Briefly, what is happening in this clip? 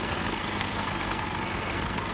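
Old farm tractor's engine running steadily, with wind noise on the microphone.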